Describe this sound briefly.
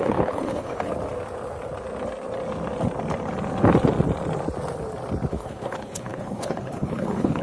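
A Onewheel Pint X electric skateboard rolling along a wooden boardwalk, with a steady hum from its hub motor over tyre rumble. Scattered knocks come as the wheel crosses the boards.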